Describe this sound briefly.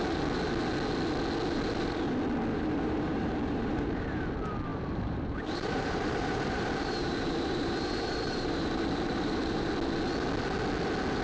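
RC model airplane in flight, heard through its onboard camera: a steady rush of air and motor noise with a whine that wanders in pitch.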